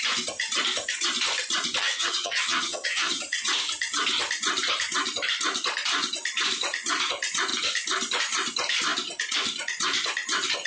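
Steady rushing, splashing water noise with a fast pulse, from a belt-driven tubewell water pump running off an old Ruston Hornsby engine.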